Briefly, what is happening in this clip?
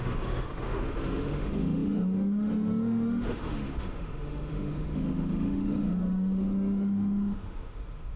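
VW VR6 engine with its long intake manifold, heard from inside the Golf Cabrio's cabin as it accelerates hard.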